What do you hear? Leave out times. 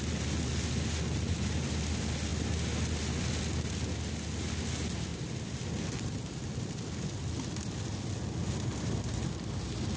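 Heavy rain on a moving car, heard from inside the cabin.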